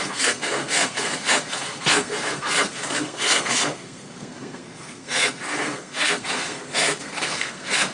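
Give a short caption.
Hand saw cutting through a tree's wood, in several bouts of rapid back-and-forth strokes with short pauses between.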